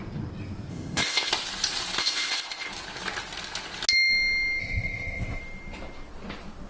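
Food frying in hot oil in a pan on a gas stove: a steady sizzle for about three seconds that cuts off suddenly. Right after, a single bright ding rings out and fades over about two seconds.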